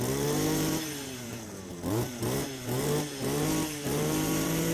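Small gasoline engine of a portable water pump being test-run, revved up and down in several quick throttle blips and held at high revs in between; it runs crisp and clean.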